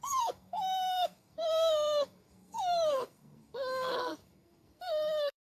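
Pug puppy whining: six short, high-pitched whines in a row, each dropping in pitch at its end.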